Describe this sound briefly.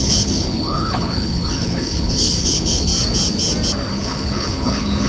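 Insects trilling steadily, with groups of rapid pulsing chirps coming and going.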